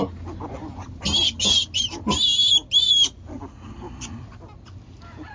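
Newborn piglets squealing while being handled: a quick run of four or five short, high-pitched squeals starting about a second in.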